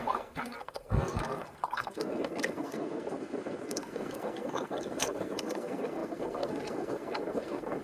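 Chewing a mouthful of curry-soaked rice eaten by hand, close to the microphone, with scattered mouth clicks. A low thud comes about a second in.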